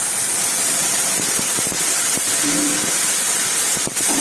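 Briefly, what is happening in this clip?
Loud steady sizzling hiss of liquid hitting a hot aluminium kadai of onions and potatoes, starting suddenly, with scattered scrapes and clicks of a spoon stirring against the pan.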